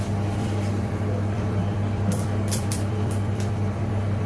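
A steady low hum with a few faint clicks and taps of a monitor's video-interface circuit board and its cable connectors being handled. The clicks are spread over the second half.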